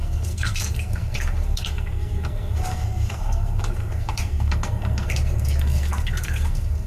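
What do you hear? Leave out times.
Water dripping and splashing as a plastic bag of water is tipped out through a fish net into a stainless steel bowl: a run of small, irregular drips and splashes over a steady low hum.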